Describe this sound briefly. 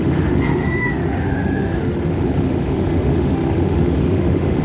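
Diesel engine of a canopied generator set running steadily with a low, even drone.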